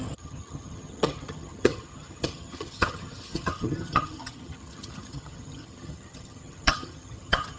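Scattered sharp knocks, about nine of them at uneven intervals, with quieter handling noise between them.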